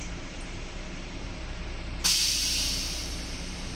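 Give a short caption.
Stainless steel railcar toilet flushing.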